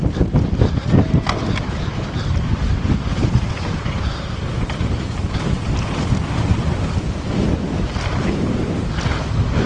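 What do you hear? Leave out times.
Wind buffeting an action camera's microphone at speed on a mountain bike descent, mixed with the rumble of knobby tyres on a dusty dirt singletrack and scattered clicks and rattles from the bike.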